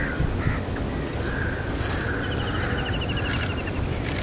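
Wild birds calling in a marsh: several short hoarse calls, and about halfway through a rapid run of high notes lasting about a second, over a steady low rumble.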